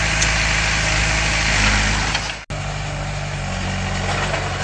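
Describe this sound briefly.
Diesel engines of earthmoving machines running, their engine speed stepping up and down.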